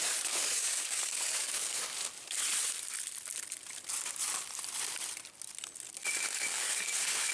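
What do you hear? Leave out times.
Footsteps crunching through dry fallen leaves at a walking pace, a crackling burst with each step.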